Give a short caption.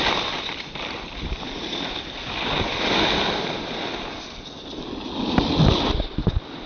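Wind buffeting the microphone of a skier's action camera at speed.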